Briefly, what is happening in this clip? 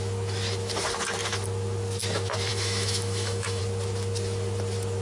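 Printed paper sheets rustling as they are shuffled and laid out on a wooden workbench, with light taps and clacks as small wooden and metal parts are set down on them.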